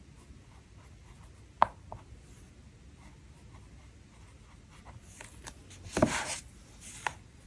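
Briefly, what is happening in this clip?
Handling of a sticker sheet.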